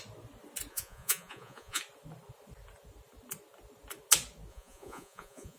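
Small magnetic balls clicking as they snap together in the hands: a string of irregular short clicks, the loudest about four seconds in.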